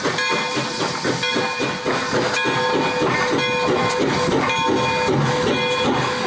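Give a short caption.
Pere Marquette 1225, a 2-8-4 Berkshire steam locomotive, passing close at speed.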